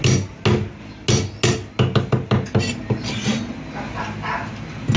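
A broad kitchen knife chopping on a thick wooden chopping block: a run of sharp knocks, a few spaced out at first and quicker around two seconds in, with one more hard chop near the end.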